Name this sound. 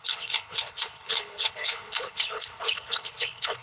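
fish scaling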